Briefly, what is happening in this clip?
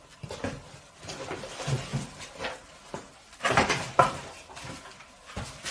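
Rustling of shoebox paper and cardboard with soft knocks and taps as leather shoes are lifted out of their boxes.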